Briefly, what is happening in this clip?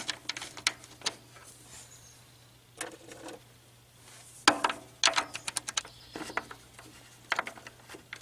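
Hands taking the plastic air pre-heater housing off an Onan generator and pulling out its air filter.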